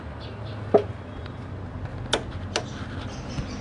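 Click-type torque wrench giving one sharp click about a second in, the sign that the brake pad pin has reached its set 15 N·m, then two lighter metallic ticks from tools being handled, over a low steady hum.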